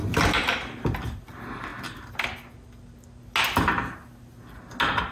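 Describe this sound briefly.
Scattered knocks, scrapes and light clatters of hands working on a Stihl 056AV chainsaw, as its starter cover is taken off.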